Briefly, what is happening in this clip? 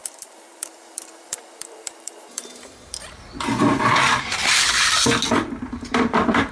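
Utility knife cutting through the holding tabs of a CNC-cut plastic sheet: a scattered series of sharp snaps and clicks as the tabs give and parts are freed.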